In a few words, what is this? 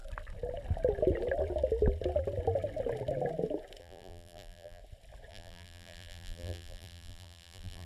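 water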